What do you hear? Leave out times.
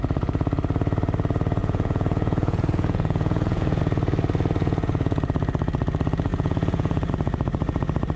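A quad's single-cylinder engine idling steadily close to the microphone.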